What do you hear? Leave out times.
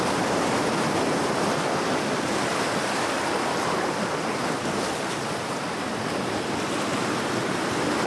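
Baltic Sea surf breaking on a beach.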